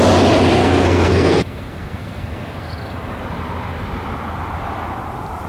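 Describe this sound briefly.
Lockheed WC-130J Hercules's four Rolls-Royce AE 2100 turboprops and six-bladed propellers droning as the aircraft flies low overhead.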